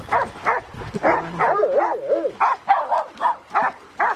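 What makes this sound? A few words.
dog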